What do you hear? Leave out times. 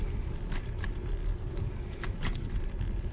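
Wind rumbling on a bicycle-mounted action camera's microphone, mixed with the steady rolling noise of the bike's tyres on pavement. Scattered sharp clicks and knocks from bumps run through it.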